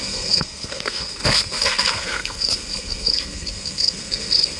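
Cricket chirping steadily in short high pulses, while a large rohu thrashes at the water's edge, with a few splashes and knocks about a second and a half to two and a half seconds in.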